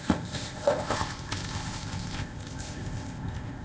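Statue packaging being handled and unpacked: two sharp clicks in the first second, the second louder, with faint rustling of plastic wrap and foam that dies away about halfway through.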